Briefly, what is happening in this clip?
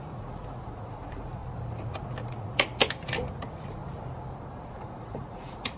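Sharp clicks and clacks of a battery charger's clamps being fastened onto a car battery and the charger being handled in the engine bay.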